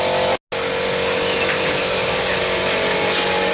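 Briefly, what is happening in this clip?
A small electric motor whining steadily at one even pitch, over faint room chatter.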